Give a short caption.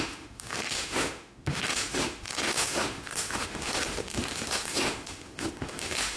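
Hands kneading and squeezing a large lump of thick slime with small beads mixed in: sticky, crackly squishes and pops that come in irregular bursts, with a few brief pauses.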